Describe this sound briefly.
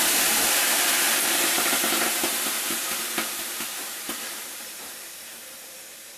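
Water thrown onto the hot stones of a sauna stove.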